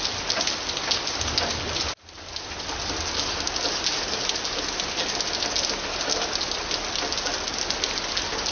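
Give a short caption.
Steady rain falling on wet pavement and puddles: a dense patter of many small drops.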